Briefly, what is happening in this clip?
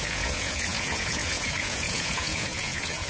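Tomato sauce simmering around a fried fish in a pan, a steady bubbling hiss with small pops.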